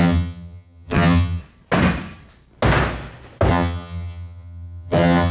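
A 25-pound battering ram slamming into a locked door six times at uneven intervals, each a heavy sudden thud that fades out over about half a second. The lock holds and the door stays shut through every blow.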